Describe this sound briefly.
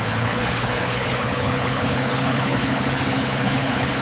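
Red Wizard box fan running on high speed: a steady motor hum under the even rush of air from its blades.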